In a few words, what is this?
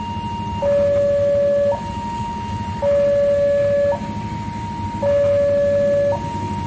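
level crossing alarm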